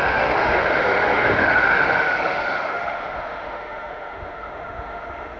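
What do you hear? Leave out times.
EN57AKŁ electric multiple unit passing by on the track.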